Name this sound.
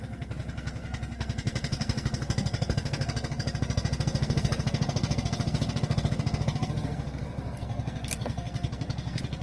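boat engine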